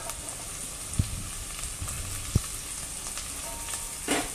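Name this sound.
frying food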